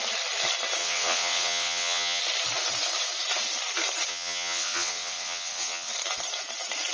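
Chopped curry leaves sizzling steadily in hot oil in a wok, a dense, even hiss.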